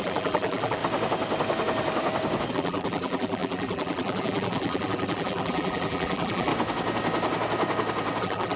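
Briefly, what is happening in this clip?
Military helicopter running close by: the rapid, even chop of its rotor blades with the steady whine of its turbine engine.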